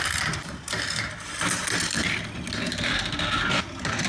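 Steel marbles rolling through a Gravitrax marble run, along its metal rails and plastic track pieces, with a quick run of clicks and rattles.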